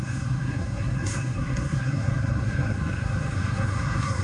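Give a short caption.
Diesel locomotive air horn sounding the grade-crossing signal as the train approaches.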